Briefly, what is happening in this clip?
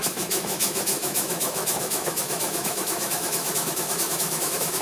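Railway wagon wheels rolling along the rails under a steam-hauled train, with a running clatter of rail-joint clicks and wagon rattle.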